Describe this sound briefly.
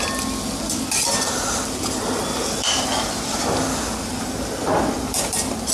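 Dough puffs deep-frying in hot oil with a faint steady sizzle.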